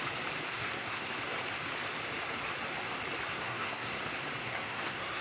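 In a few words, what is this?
stream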